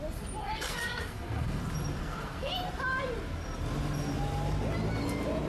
Gyumri, Arménie - Children
While we were eating in a park, some children went and played around us. They were playing football with an old plastic bottle.